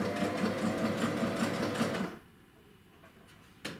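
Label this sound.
sewing machine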